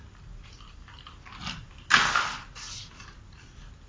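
Plastic toy construction vehicle pushed and scraped over cardboard: quiet crinkling and rubbing, with a sharp louder scrape about two seconds in and a smaller one just after.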